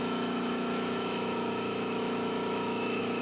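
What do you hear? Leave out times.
Gravity-feed paint spray gun hissing in short spells, switched on and off many times as coats are laid on. Under it, a steady machine hum, likely the air compressor feeding the gun, shifts pitch a few times.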